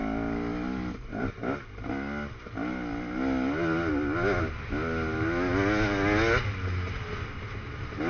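Dirt bike engine revving up and down as the rider works the throttle along a single-track trail. It eases off briefly a couple of times in the first few seconds, then climbs and falls in pitch again.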